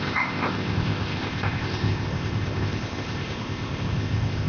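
Boom truck's engine idling steadily, with a sharp knock about half a second in and a fainter one a little later.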